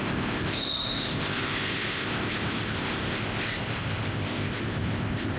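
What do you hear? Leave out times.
Freight train cars, tank cars and covered hoppers, rolling past with a steady loud rumble of steel wheels on rail.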